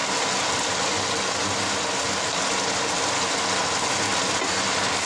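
Finely chopped vegetables sizzling and bubbling in a pan with a splash of added water, a steady even hiss as the water cooks off.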